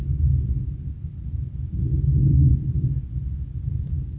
Sound effects > Natural elements and explosions
Thunder rumbling from interior of house. LFE.